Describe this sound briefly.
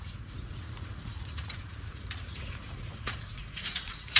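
Construction work: scattered clicks and knocks.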